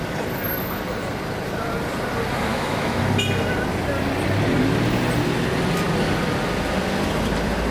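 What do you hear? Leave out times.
Slow city street traffic.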